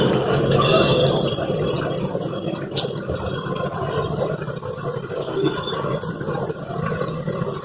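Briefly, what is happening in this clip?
Rain falling, a steady patter with scattered faint drips.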